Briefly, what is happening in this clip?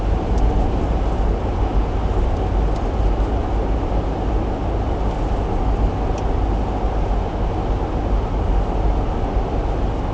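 Car driving along a road: a steady low rumble of tyres and engine that does not change.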